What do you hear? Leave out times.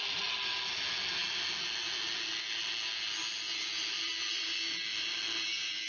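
Electric angle grinder with a cutting disc running against the metal of a motorcycle exhaust silencer.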